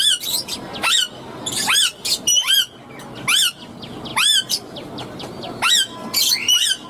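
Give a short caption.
Indian ringneck parakeet calling.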